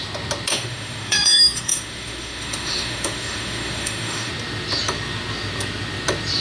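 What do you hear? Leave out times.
Small metal clicks and clinks as a chrome axle cap cover is fitted onto a motorcycle's front axle end.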